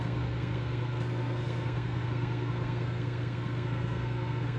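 Steady, unchanging low mechanical hum from a running machine, with no distinct events in it.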